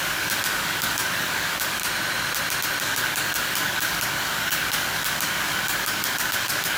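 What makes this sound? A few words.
remote control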